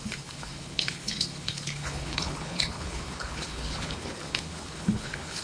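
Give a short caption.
Children biting and chewing steam-roasted beef chops off the bone: irregular short, sharp smacks and clicks of eating, over a faint steady low hum.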